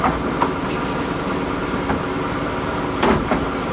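RB-55-2 drum wood chipper line running: a steady machine hum with several steady tones, broken by a few sharp knocks and clatters, the loudest about three seconds in.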